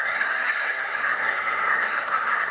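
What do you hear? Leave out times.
0 gauge model diesel train running along garden railway track: a steady mechanical running sound that slowly fades as the train moves away.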